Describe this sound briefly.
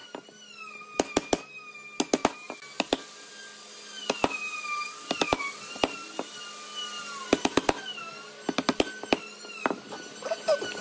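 Wooden mallet striking a steel chisel, chopping a mortise into pine.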